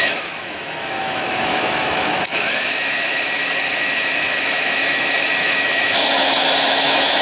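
An 1875-watt handheld hair dryer running with a steady fan rush and a high motor whine. About two and a half seconds in there is a click and a brief dip, and the motor whine glides back up to speed. It gets slightly louder about six seconds in.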